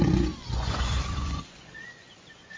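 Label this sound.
lion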